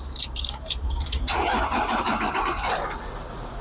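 Toyota Land Cruiser 100 Series engine being started, faint, with a stretch of even, rhythmic cranking about one and a half seconds in.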